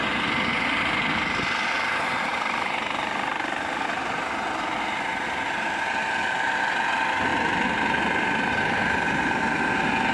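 Coast Guard helicopter hovering low over the water: fast rotor chop under a steady high turbine whine.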